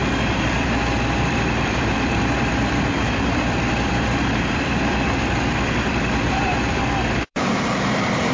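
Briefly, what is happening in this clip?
Fire engine diesel engines running steadily, a loud, dense mechanical noise with a deep low rumble that is heavier through the first part.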